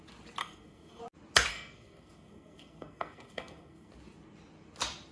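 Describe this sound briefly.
Raw squid tubes slapping and dropping wetly onto a plastic cutting board, with a few lighter taps.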